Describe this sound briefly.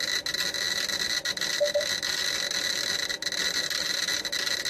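GQ GMC-320 Plus Geiger counter's beeper clicking so fast, at around 4,200 counts per minute from a gamma-emitting plate, that the clicks run together into a steady crackling hiss.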